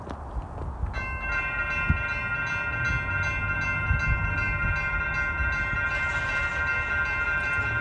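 Railroad crossing warning bell starting abruptly about half a second in and ringing steadily in an even, repeating pulse as the crossing signals activate for an approaching train.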